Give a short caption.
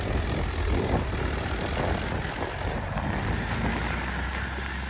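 Farm tractor's diesel engine pulling a disc harrow through dry, cloddy soil.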